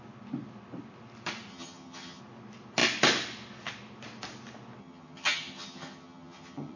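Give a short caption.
Vinyl wrap film being worked onto a car hood.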